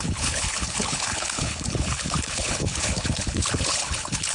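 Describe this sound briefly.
A hooked fish thrashing and splashing at the water's surface beside a boat's hull as it is netted, with many irregular splashes and knocks and wind buffeting the microphone.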